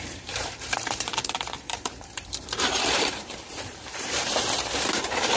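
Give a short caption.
Footsteps crunching through dry leaves and scrub, with plants brushing and rustling against the body.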